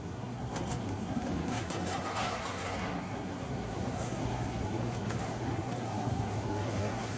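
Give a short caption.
Industrial stainless-steel apple washing machine running: a large spiral screw drives the apples through the water sprays with a steady low hum and spray noise. A few short clattering knocks come from apples tumbling onto the steel.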